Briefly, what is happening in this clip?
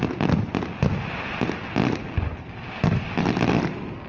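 Aerial fireworks shells bursting in a rapid, irregular series of bangs.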